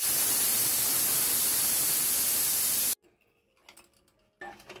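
Pressure cooker whistle venting steam: a loud hiss about three seconds long that stops suddenly, the weight lifting as the cooker reaches full pressure. A few quieter knocks and clicks follow.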